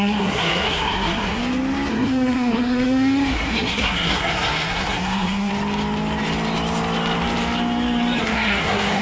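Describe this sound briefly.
Toyota AE86 Corolla with a BEAMS four-cylinder engine, drifting on a wet track.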